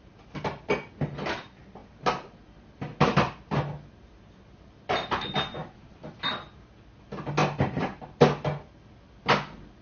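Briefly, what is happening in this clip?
Irregular knocks and clatters of jars and containers being moved about while someone searches a kitchen refrigerator, with a door opening and closing; a few of the knocks ring briefly.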